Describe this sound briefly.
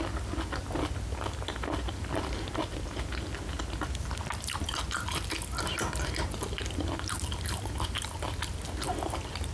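Close-miked mouth sounds of a person eating spicy fried eggplant with sambal by hand: chewing and biting, with many small irregular clicks and crunches.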